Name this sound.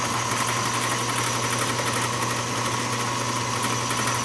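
metal lathe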